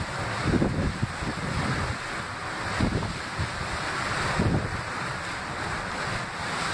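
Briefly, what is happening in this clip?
Hurricane-force wind and torrential rain making a loud, steady rushing noise.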